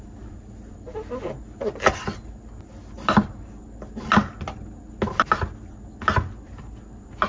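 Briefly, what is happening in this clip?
Kitchen knife chopping food on a cutting board.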